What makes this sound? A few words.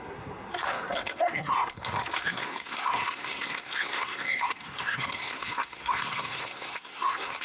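hand pump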